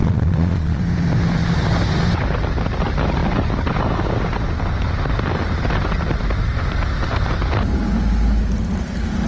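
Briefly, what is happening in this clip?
Kawasaki KLR650 single-cylinder motorcycle cruising at road speed: the engine runs steadily under heavy wind rush on the microphone.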